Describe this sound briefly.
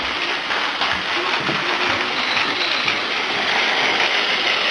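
Several battery-powered Plarail toy trains running on blue plastic track: a steady whirring rattle of their small motors and gears and wheels on the track, with a few knocks scattered through it.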